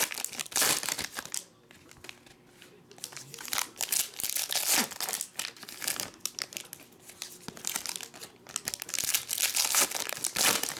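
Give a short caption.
Foil trading card pack wrappers being torn open and crinkled by hand, in repeated bursts with short pauses between them.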